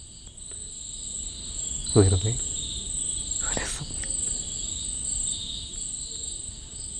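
Crickets chirring steadily in a high, even chorus, with one short spoken word about two seconds in.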